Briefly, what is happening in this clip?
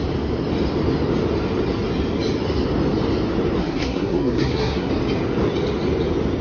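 New York City subway train running, a steady low rumble of steel wheels on rail that slowly eases.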